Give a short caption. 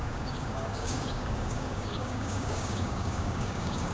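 Steady low outdoor rumble with short bird chirps scattered through it.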